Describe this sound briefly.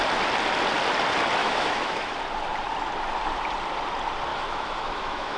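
Small freestone mountain stream running over rocks.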